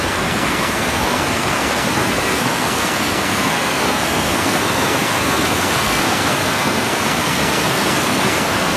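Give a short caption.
Flood-swollen river water surging and churning through a mill race past a wooden water wheel.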